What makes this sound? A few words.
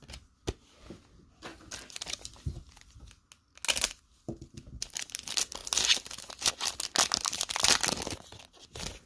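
card pack wrapper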